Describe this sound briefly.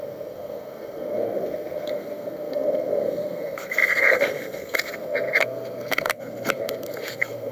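Fingers handling a quadcopter's onboard camera right at its microphone.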